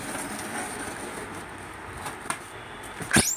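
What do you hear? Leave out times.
Hands handling a thermocol (expanded polystyrene) packing block: a few light knocks and rubbing.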